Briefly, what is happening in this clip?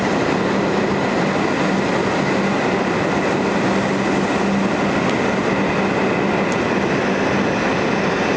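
E7-series Shinkansen bullet train pulling out of a station platform: a steady electric hum and whine.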